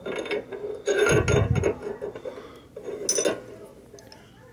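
Light metal clinking and scraping as a threaded steel shaft is pushed against the bore of a flange nut held in a lathe chuck, a test fit that still doesn't quite go in. A longer scrape comes about a second in, and a sharp click about 3.1 s in.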